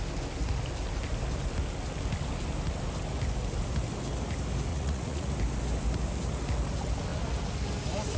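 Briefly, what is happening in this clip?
Garden fountain jets splashing steadily into a stone water channel: a continuous rush of falling water.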